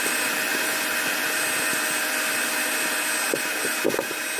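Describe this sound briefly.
Steady mechanical hum throughout.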